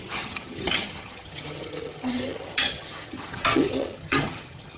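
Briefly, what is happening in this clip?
Metal spoon scraping and knocking against an enamel pot as food is stirred, in irregular clinks and scrapes.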